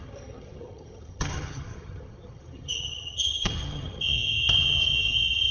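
A basketball bouncing on a wooden gym floor, three heavy thuds that echo in the hall. In the second half come short high chirps and then a steady high whistle held for about two seconds, like a referee's whistle.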